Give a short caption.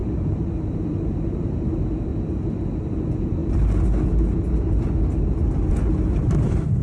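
Airliner cabin noise during the landing roll on the runway: a steady rumble of engines and wheels.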